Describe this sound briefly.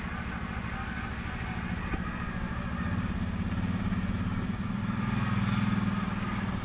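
ATV engine running as the quad is ridden along a dirt trail, its pitch rising and falling with the throttle.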